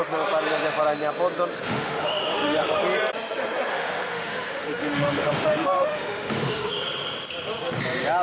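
Basketball game on a wooden indoor court: a ball bouncing, short high sneaker squeaks on the floor, and players' voices calling out now and then, all echoing in a large hall.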